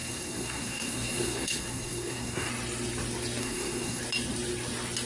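Rice and diced onion sizzling steadily in chicken fat in a stockpot, with a few sharp clicks of utensils against the pot.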